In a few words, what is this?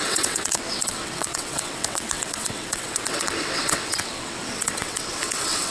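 touchscreen tapping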